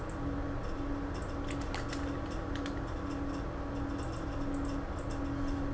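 Scattered, irregular clicks of a computer mouse working through on-screen dialogs, over a steady hum.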